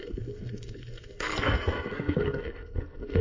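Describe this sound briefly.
Muffled underwater water noise with gurgling and bubbles, picked up by a submerged camera.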